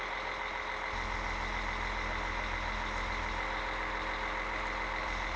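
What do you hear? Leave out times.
Truck engine running steadily to power a truck-mounted crane during a lift.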